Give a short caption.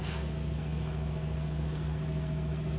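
Feeler VMP-40A CNC vertical machining center running through a demonstration program, giving a steady low machine hum with a few held tones.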